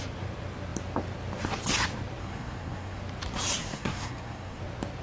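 Glossy pages of a photobook being turned: three brief paper swishes, the loudest about two seconds in, with a couple of faint taps.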